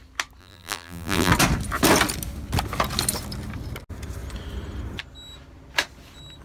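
Milwaukee M18 cordless impact driver having its battery pack swapped: plastic clicks and clatter as the flat pack is pulled and a fresh one snaps in. A short burst of the driver's motor comes near the end as the trigger is tried with the new battery.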